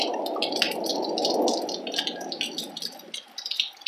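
Thunder rumbling and dying away about three seconds in, with crickets chirping steadily.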